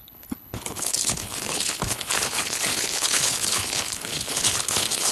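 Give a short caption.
Plastic shrink wrap on a Blu-ray case being slit with a utility knife, a few faint scratches and clicks.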